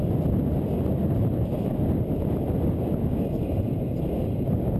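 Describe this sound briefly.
Steady rushing wind buffeting the camera microphone, mixed with rolling road noise, during a fast downhill descent on asphalt.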